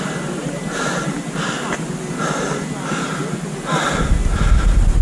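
Close, quick breathing near the microphone, a breath about every half second, as after a steep climb. About three and a half seconds in, wind starts buffeting the microphone with a low rumble.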